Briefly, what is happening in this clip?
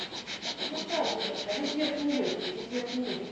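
Rapid, forceful breathing through one nostril at a time, the other held shut by hand: fast anulom vilom (alternate-nostril) pranayama. Each breath is a short, sharp rush of air through the nose, repeated in a fast, even rhythm.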